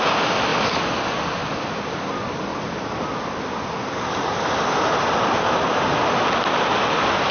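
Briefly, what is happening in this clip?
Ocean surf breaking and washing up the shore, a steady rush that swells and eases in long surges as the waves come in.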